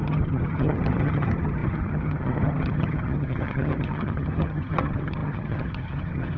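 Wind buffeting the microphone and knobbly tyres rolling fast over a dirt trail as a mountain bike descends, with frequent small clicks and rattles from the bike over rough ground.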